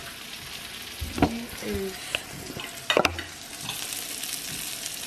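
Sliced sausage pieces sizzling in a nonstick frying pan, a steady hiss that grows fuller near the end. Two sharp knocks sound, about one and a half seconds in and again about three seconds in.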